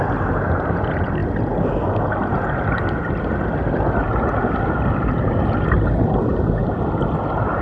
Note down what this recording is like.
Recorded in stereo with two hydrophones and an H4n recorder.